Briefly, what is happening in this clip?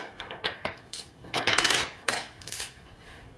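Dominoes clicking against one another and tapping on a wooden table as a hand of double-six tiles is turned face up and pushed into a row.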